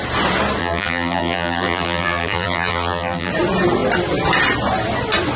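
Dakgalbi (spicy chicken, cabbage and rice cakes) sizzling in a round metal pan while a metal spatula stirs and mixes it. The spatula scrapes the pan and clinks against it about four times.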